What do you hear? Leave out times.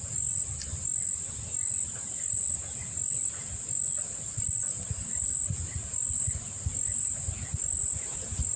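Insects calling steadily: a continuous high-pitched trill.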